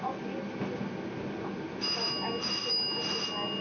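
A warning bell in a train driver's cab rings three short times, evenly spaced, a little past halfway, with a high tone lingering after the last. The train's low running noise goes on underneath.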